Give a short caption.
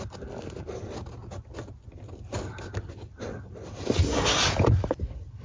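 Handling noise of a wiring harness being worked through the firewall under the dashboard: wires and a plastic connector scraping and rustling against carpet and trim, with small clicks.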